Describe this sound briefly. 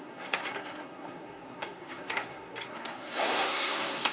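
A large sheet of stiff paper being handled and lifted: rustling and scattered light clicks, with two longer breathy rushes.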